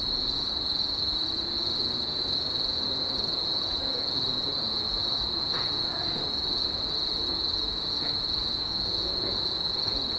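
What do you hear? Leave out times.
Night insects trilling in one steady, unbroken high note.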